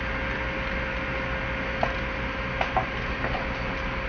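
A steady hum with one constant tone held through it, and a few sharp cracks or clicks about two seconds and three seconds in.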